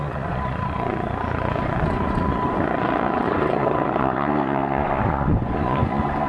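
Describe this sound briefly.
Bo 105 twin-turbine helicopter flying aerobatic manoeuvres overhead, its rotor and engines heard steadily with gusty, knocking buffeting on the microphone.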